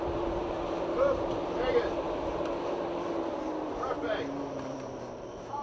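A steady machine drone whose tone drops in pitch as it winds down near the end, with a few short shouted voices over it.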